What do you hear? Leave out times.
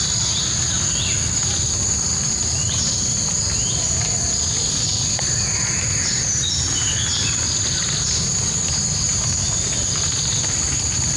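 Tropical forest ambience: a steady, high-pitched insect drone throughout, with scattered short falling chirps over a low steady rumble.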